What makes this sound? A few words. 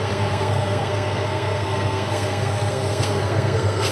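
machine hum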